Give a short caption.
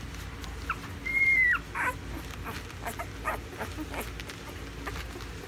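Five-day-old pit bull puppies squeaking.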